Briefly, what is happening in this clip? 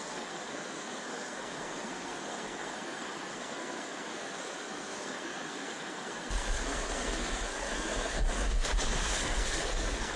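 Fast river water rushing over a shallow, rocky riffle, a steady hiss of current.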